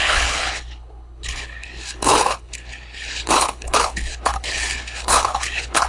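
Small coloured balls being swept and picked up off a tabletop by hand: a short sliding scrape at first, then a string of separate clicks and knocks as they are gathered.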